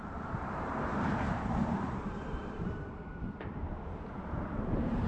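Road traffic passing close by: vehicle noise swells about a second in, fades, and builds again near the end, with a single light metallic click about midway.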